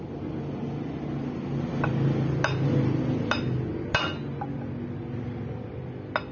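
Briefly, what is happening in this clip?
Light hammer taps on the aluminium housing of a vacuum cleaner motor: about a dozen sharp metallic knocks at uneven intervals over a steady low hum. The taps are kept soft on purpose so the housing does not deform while it is worked apart.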